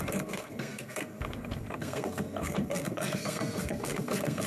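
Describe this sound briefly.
Ratchet wrench clicking in quick irregular runs as the nuts on a metal mounting bracket are turned loose, with small metal clinks from the bracket and bolts.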